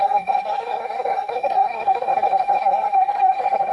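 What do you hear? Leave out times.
RTTY radioteletype signal from an Icom IC-718 shortwave receiver in sideband: steady tones a little under 1 kHz and near 500 Hz, keyed in a fast, even chatter. It is a 66 words-per-minute teleprinter transmission of a marine weather bulletin.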